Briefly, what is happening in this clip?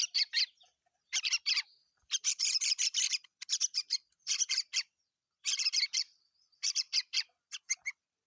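Two hand-reared fledgling songbirds giving begging calls, gaping for food.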